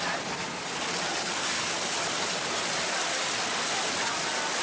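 Glass-bottom tour boat under way on a choppy sea: a steady rush of water and wind, with a low, even engine hum beneath it.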